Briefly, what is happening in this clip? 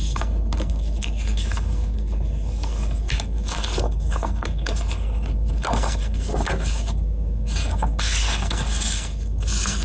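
Paper and card rustling and sliding as hands pull tags, cards and sticker bundles out of the pockets of a handmade junk journal and leaf through them.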